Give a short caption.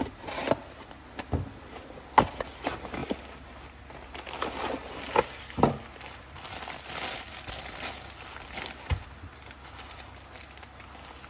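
Postal packaging being opened and handled: a cardboard mailing box and a padded postal envelope rustling and crinkling, with irregular taps and knocks as items are set down on a wooden desk.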